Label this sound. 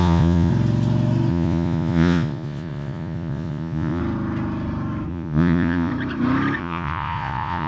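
drift truck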